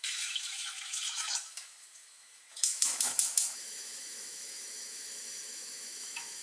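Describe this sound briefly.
Cooking sounds: a utensil stirring and knocking against a saucepan, with pots and utensils clattering irregularly.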